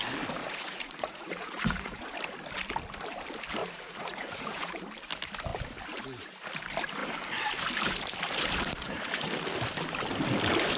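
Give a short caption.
Canoe being paddled on flat water: the paddle dips and splashes, and water washes along the hull. A few sharp knocks come through.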